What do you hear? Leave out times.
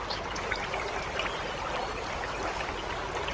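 River water running steadily, a continuous even rush of flowing water.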